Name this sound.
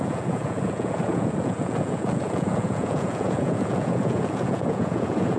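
golf cart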